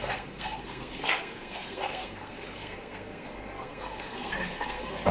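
Water running at a kitchen sink, with a few short clinks and knocks of dishes being washed.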